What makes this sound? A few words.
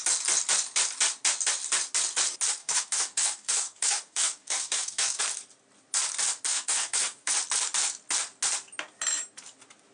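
knife tapping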